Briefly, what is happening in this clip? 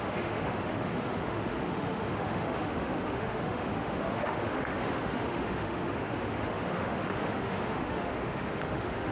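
Steady rushing noise of river water and wind, with the distant roar of a waterfall, heard from a kayak on the water. A few faint short knocks stand out.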